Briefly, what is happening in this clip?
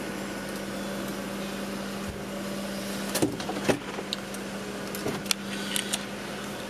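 The electric roof and window motors of a Mercedes-Benz CLK500 convertible give a steady hum as the roof finishes closing.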